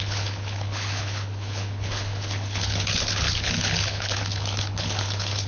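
Clear plastic bag crinkling and rustling as an action figure wrapped in it is handled, growing busier about halfway through, over a steady low electrical hum.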